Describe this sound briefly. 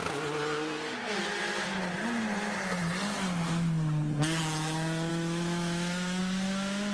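Rally cars at racing revs on a tarmac stage: engines rising and falling in pitch through gear changes and braking as they pass.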